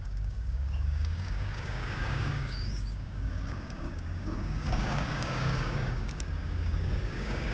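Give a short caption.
Land Rover Discovery's engine pulling in repeated surges as the 4x4 crawls up a steep, rocky, mossy slope off-road.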